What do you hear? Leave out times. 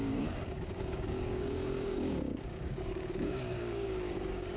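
KTM EXC 300 two-stroke dirt bike engine running hard under the rider.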